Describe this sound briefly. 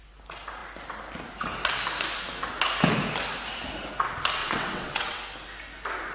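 Table tennis rally.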